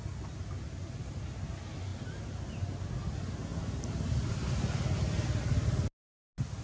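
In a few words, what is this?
wind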